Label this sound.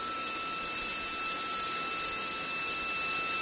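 vacuum cleaner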